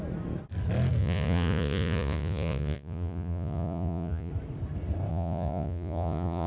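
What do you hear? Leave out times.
Off-road race truck engines revving in repeated bursts, pitch rising and falling, over crowd noise. The sound breaks off sharply a few times where clips are joined.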